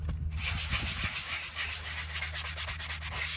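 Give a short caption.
A hand sanding block scrubbed in rapid back-and-forth strokes over a horse's hoof wall, just above the fitted shoe, smoothing the hoof.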